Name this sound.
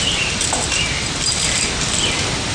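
wire connector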